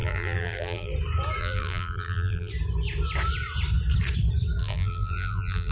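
Birds calling in a garden: short curving chirps repeated every second or so, with a few sharp clicks, over a low steady rumble.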